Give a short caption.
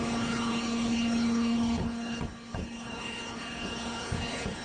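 Steady mechanical hum with a droning tone, broken by a few sharp thumps on a green HDPE plastic bike box under a drop and stand-on load test.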